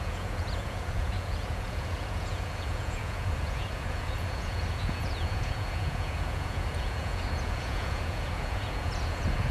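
Class 37 EMD diesel locomotives approaching slowly in the distance, their engines a steady low rumble. A thin steady high tone and small chirps sit above it.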